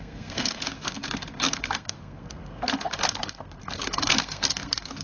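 Plastic bag of mealworms being crinkled inside a bucket, crackling in several bursts: the rustle the hens know as the sign of a mealworm treat.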